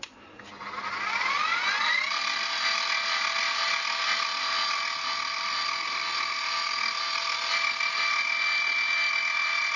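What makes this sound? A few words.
drill press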